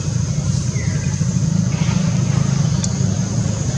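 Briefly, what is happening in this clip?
Outdoor ambience: a steady low rumble under a constant high-pitched hum.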